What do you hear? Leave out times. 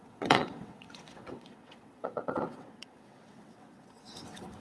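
A few brief scraping and rubbing sounds over faint background noise.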